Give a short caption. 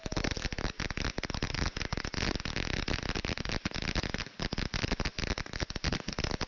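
Brothers Fireworks 'Be All and End All' ground firework firing.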